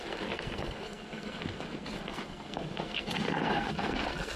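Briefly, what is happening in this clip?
Mountain bike rolling downhill on a dirt trail strewn with dry leaves: tyre noise over leaves and stones with many small clicks and rattles from the bike.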